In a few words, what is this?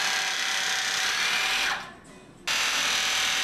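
power tool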